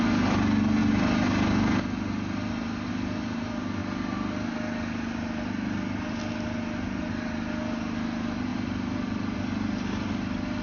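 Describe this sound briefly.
Small engine of a Komatsu PC01 micro excavator running steadily while the machine digs.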